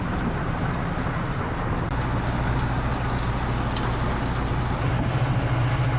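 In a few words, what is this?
hum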